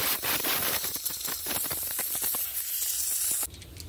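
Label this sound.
air blow gun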